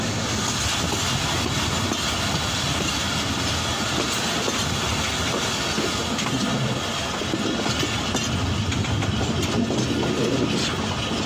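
Passenger train carriages running at speed: a steady rumble and clatter of wheels on rail, heard from outside the carriage window.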